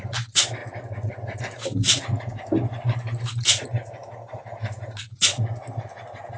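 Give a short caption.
A small butane torch hisses as it is passed over freshly poured epoxy resin to pop the surface bubbles.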